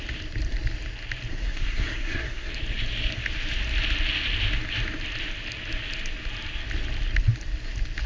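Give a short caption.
Skis hissing and scraping over snow through a series of turns.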